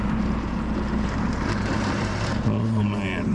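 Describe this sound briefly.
Severe thunderstorm wind and heavy rain.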